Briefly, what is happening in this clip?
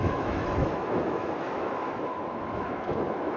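Jet engine noise from a Boeing 757 on final approach, an even rush that fades as the airliner descends and moves away, with some wind on the microphone.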